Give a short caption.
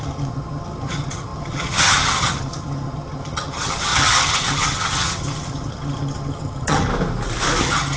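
Small clear plastic bag of hardware crinkling and rustling as it is handled and rummaged through.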